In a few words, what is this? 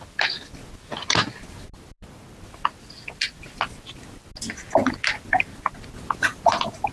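clicks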